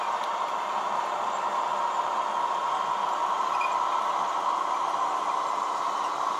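H0e model trains running on the layout: a steady whirring of small motors and wheels on the narrow-gauge track.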